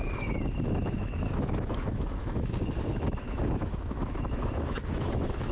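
Heavy wind buffeting the microphone on a downhill mountain bike run at speed, with sharp knocks from the bike over rough ground and a few brief high, steady whistling tones.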